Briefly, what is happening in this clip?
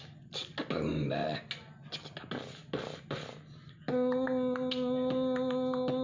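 Robotic-style vocal beatboxing through a hand cupped over the nose and mouth.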